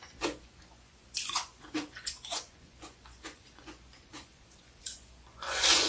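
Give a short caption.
Close-up eating sounds of a paprika (bell pepper) cup stuffed with mashed sweet potato: crisp crunching bites and wet chewing clicks.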